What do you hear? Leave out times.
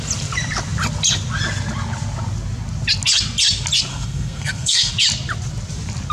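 Infant macaque screaming in distress.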